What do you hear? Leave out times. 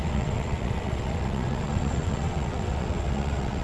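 Hamilton Beach countertop microwave running off the truck's newly installed inverter: a steady hum with an even fan whoosh over it.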